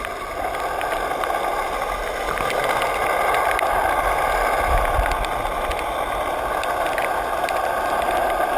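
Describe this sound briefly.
Skateboard wheels rolling on wet asphalt.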